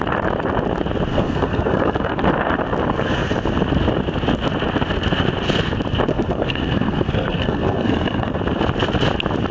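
Strong wind buffeting the microphone on a boat in rough sea: a steady, loud rumbling noise without breaks.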